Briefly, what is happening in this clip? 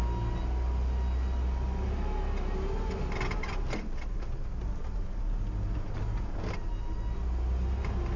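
Bobcat T650 compact track loader's diesel engine running steadily as the machine works a bucket of dirt.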